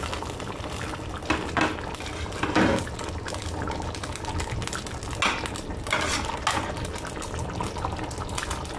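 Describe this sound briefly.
Chicken simmering in a thin white sauce in a frying pan.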